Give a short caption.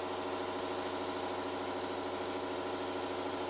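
Milling machine face-milling a steel plate with an 80 mm face mill at 800 rpm: a loud, steady whine made of many tones.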